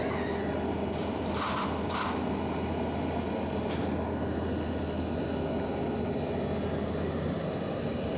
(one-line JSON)
{"title": "Antwerpen, Belgique - Linkeroever ferry", "date": "2018-08-04 14:45:00", "description": "The Linkeroever ferry, crossing the Schelde river. The boat is arriving, people go out and in essentially with bicycles, and the boat is leaving.", "latitude": "51.22", "longitude": "4.40", "altitude": "2", "timezone": "GMT+1"}